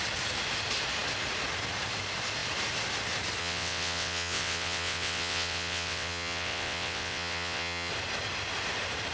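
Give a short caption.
Florida East Coast Railway freight train's double-stack intermodal well cars rolling steadily past, steel wheels running on the rails with a continuous low, even noise.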